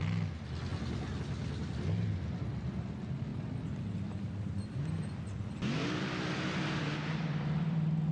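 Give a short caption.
Mega mud truck's engine revving hard on a mud-racing run, its pitch climbing and dropping again and again, with four louder surges spread through.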